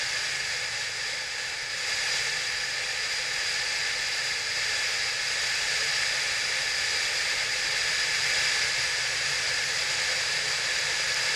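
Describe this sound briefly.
Motorcycle riding at steady road speed.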